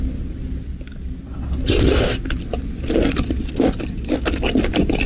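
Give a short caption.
Spoon scooping and stirring through a bowl of oily chili broth with meatballs and beef tendon, close-miked: liquid sloshing and dripping, with irregular clicks of the spoon scraping the bowl and a couple of louder splashy scoops.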